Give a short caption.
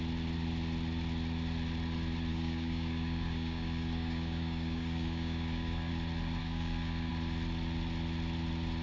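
Cessna 172 SuperHawk's engine and propeller during a touch-and-go: first an uneven, rough noise at low power as it rolls on the grass strip.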